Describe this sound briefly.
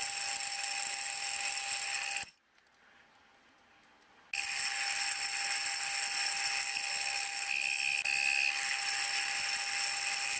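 Milling machine cutting a slot in a metal block with an end mill.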